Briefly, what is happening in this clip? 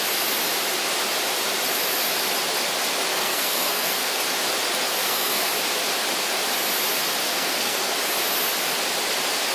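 Chicken-heart skewers sizzling on a small electric grill, a steady even hiss.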